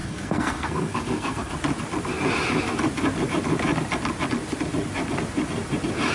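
Fine hand file drawn along the edge of a small watch bridge, bevelling it by hand (anglage): a faint, irregular scratching that starts with a light click about half a second in.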